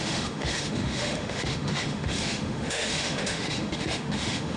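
Spatula scraping and smearing butter and granulated sugar around a glass mixing bowl, creaming them together, with a few light knocks of the spatula against the glass.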